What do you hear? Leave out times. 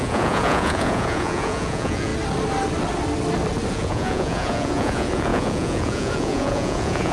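Strong wind buffeting the microphone, a loud steady rumble, over ocean surf breaking on the shore.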